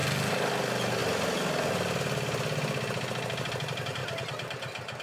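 Diesel engine of a portable drum concrete mixer running with an even, rapid firing beat, loudest about half a second in and then gradually easing off.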